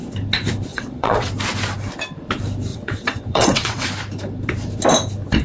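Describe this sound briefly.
Wooden rolling pin rolling dough on a wooden pastry board.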